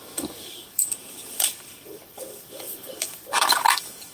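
Small clicks and a light rattle of metal and hard plastic as a screwdriver bit is picked from a moulded tool case and a cordless drill's detachable keyless chuck is taken off. There are a few isolated sharp clicks and a short cluster of clatter about three and a half seconds in.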